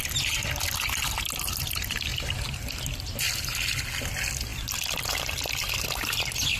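Muddy water trickling and bubbling in a small pit as eels move through it, with a fast crackle of small bubbles popping at the foamy surface.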